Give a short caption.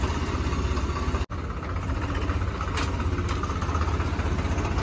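Swaraj compact tractor's diesel engine running steadily with a low rumble.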